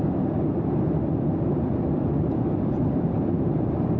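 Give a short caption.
Steady cabin noise of a Boeing 737-800 in flight: an even, low rumble of engines and airflow around the fuselage.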